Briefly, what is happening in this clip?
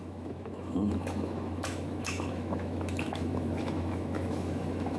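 Close-up eating sounds of a man eating by hand: chewing and mouth smacks, with occasional clinks against a ceramic plate, over a steady low hum.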